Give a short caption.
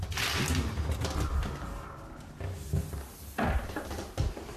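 An interior door being opened.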